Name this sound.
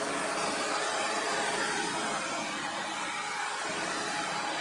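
wheel loader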